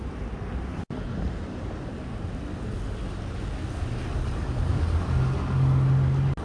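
City street traffic on wet roads: a steady hiss of passing vehicles, with an engine's low hum growing from about four seconds in and stopping shortly before the end. The sound drops out for an instant about a second in.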